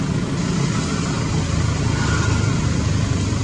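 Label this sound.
vehicle engine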